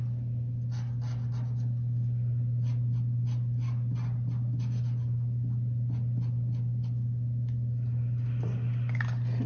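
Paint marker nib stroking and dabbing on paper: short strokes, a couple a second, fewer in the middle. A steady low hum runs underneath.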